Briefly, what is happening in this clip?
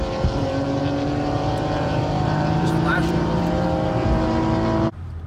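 Modified Nissan VQ37 V6 engines with long-tube headers and aftermarket exhausts pulling hard side by side at full throttle.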